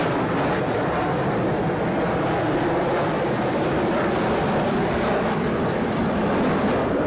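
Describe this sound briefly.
Loud, steady roar of jet aircraft flying over.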